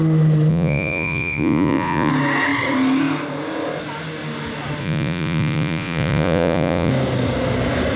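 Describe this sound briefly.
Rally cars driven hard, one after another. First the Audi Sport Quattro S1's turbocharged five-cylinder climbs steeply through the revs and holds high rpm, with two short high chirps.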